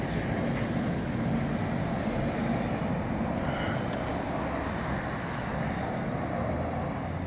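Steady outdoor street background noise: a low, even rumble of traffic with no distinct events.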